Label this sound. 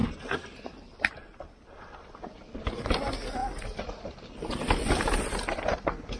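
mountain bike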